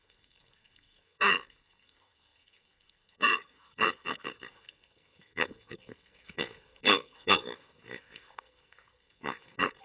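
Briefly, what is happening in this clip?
Grey rubber pig dog toy giving out short pig-grunt noises each time it is squeezed.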